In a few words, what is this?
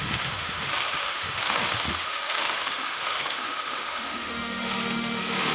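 motor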